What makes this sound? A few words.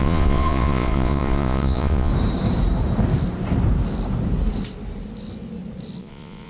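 cricket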